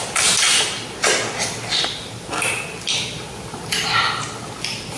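A child's close-up eating sounds: biting and chewing a juicy green orange segment, a quick run of short, sharp wet smacks and clicks, about two a second.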